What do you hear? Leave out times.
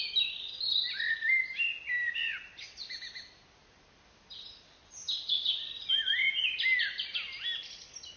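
A songbird singing in long, varied phrases of rapid high notes.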